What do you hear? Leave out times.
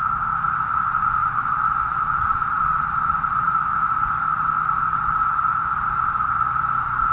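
Chorus of Brood V periodical cicadas: a steady, unbroken droning hum that holds one pitch and one level throughout.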